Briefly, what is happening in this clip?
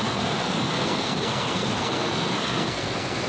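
Creek water rushing over rocks and small cascades, a steady loud rush that shifts a little in tone and loudness a few times.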